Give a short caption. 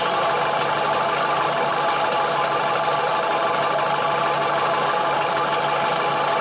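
A sailing yacht's inboard diesel engine idling steadily at an even speed.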